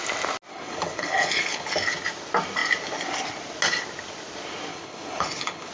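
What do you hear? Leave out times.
Diced onions sizzling in a stainless steel pot as they are stirred, with irregular clicks and knocks of the stirring utensil against the pot.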